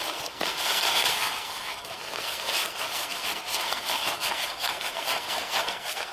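Rustling and small clicks of gear handled at close range, with a sharp click about half a second in and a louder rustle around one second.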